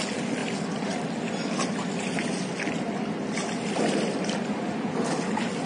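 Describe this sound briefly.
Steady rush of wind and river water around a wooden rowboat under oar, with a few faint knocks.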